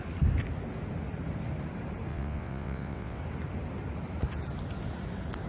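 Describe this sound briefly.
Insects chirping steadily in the background, a fast even pulsing high in pitch.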